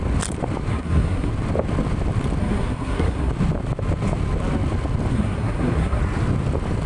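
Riding noise of a Suzuki Avenis 125 scooter on the move: a steady wind and road rumble on the mirror-mounted phone's microphone, with the scooter's engine running beneath.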